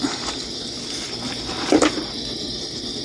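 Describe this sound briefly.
Steady chorus of crickets.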